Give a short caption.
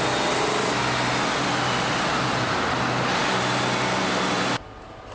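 BMW M3 engine running on a dynamometer test bench, its pitch drifting up and down slightly.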